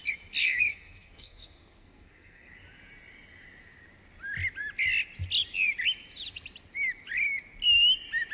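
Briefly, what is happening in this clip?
Songbirds singing.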